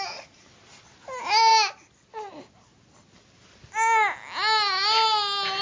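Baby fussing: a couple of short whiny cries, then a longer drawn-out cry starting about three and a half seconds in.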